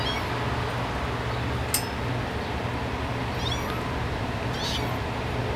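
Kittens giving three faint, high-pitched mews over a steady low hum, with a single sharp click about two seconds in.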